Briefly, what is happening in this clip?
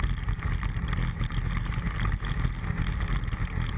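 ATV engine running steadily at a near-constant cruising pitch, mixed with a continuous rush of tyre and wind noise while riding a gravel road.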